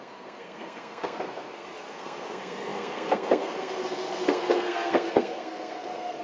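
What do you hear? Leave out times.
Meitetsu 3300 series electric train pulling in alongside the platform.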